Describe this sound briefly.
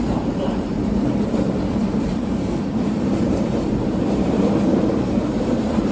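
Low, steady rumble of an EMU3000 electric train approaching through the tunnel into an underground platform.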